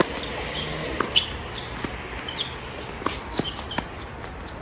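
Tennis rally: a loud pop of the racket striking the ball on the serve just after the start, then a quick run of sharper pops from return, volleys and ball bounces on the hard court, about seven more, spaced unevenly.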